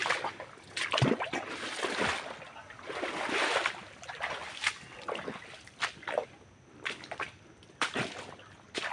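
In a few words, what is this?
water splashing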